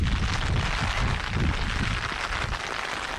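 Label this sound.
wind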